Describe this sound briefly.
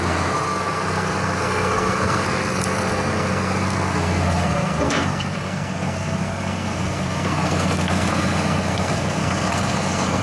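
Crawler excavator's diesel engine running steadily with a low hum.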